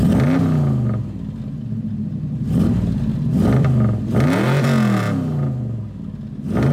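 1977 Chevrolet C10's small-block V8 blipped about five times from idle through new headers and Flowmaster Hushpower HP-2 mufflers. Each rev rises and falls back to idle, and the biggest and longest comes about five seconds in. The exhaust has a crackle to it.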